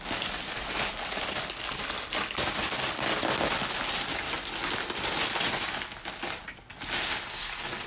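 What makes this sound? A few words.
plastic bag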